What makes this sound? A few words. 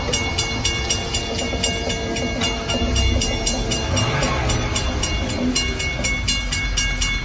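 crossing bell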